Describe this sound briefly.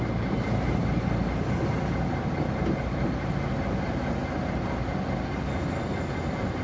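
Wheel loader's diesel engine running steadily with a heavy rumble as it carries a bucket of soil and lifts it over a dump truck.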